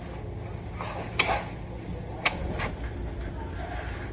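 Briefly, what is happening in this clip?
Hand shears cutting stainless steel sheet, with four sharp metallic clicks at irregular spacing as the blades close and the cut pieces of sheet knock together, over a steady low hum.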